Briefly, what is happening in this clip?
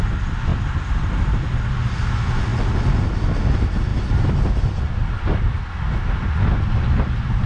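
Steady rushing rumble of wind buffeting the microphone of a camera riding along on a road bike at about 24 mph, mixed with tyre noise on asphalt.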